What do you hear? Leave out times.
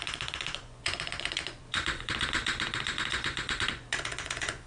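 Neo80 mechanical keyboard with Pleiades Subuwu V2 switches on a POM plate, gasket-mounted with no foam and DCX keycaps, being typed on. A few single keystrokes come first.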